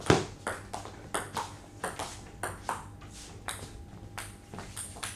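Table tennis rally: the ball clicking off bats and table in a quick, even back-and-forth, about three hits a second.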